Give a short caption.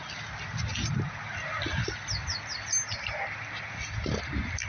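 Rustling and light thumps of movement through dry brush over a steady background hum.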